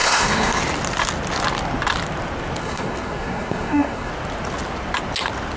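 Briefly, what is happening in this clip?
Footsteps on dry leaf litter and twigs on a forest floor.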